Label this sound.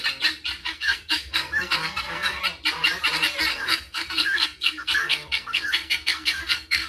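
poultry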